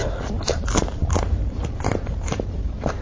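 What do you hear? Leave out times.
Close-miked chewing of spicy chow mein with raw vegetables: wet mouth sounds and crunching, with many sharp irregular clicks.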